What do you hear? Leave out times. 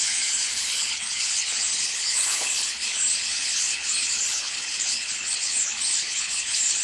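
A large flock of common starlings chattering together: a steady, dense mass of clicking and rattling calls.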